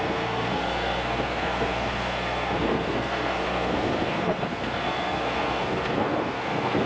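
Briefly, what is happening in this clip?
Open-air tram rolling along a road: steady running noise of the towing engine, tyres and wind.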